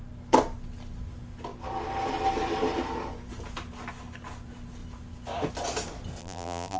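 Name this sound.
rubbing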